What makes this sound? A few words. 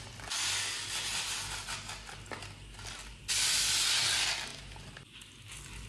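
frying pan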